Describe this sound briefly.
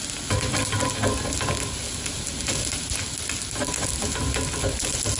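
Food sizzling in a cast iron skillet, with a utensil stirring and knocking against the pan.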